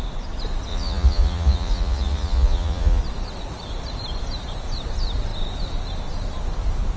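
Wind buffeting the microphone in an uneven low rumble. Over it, a bird twitters in a fast series of short, high, falling chirps that stop about six seconds in.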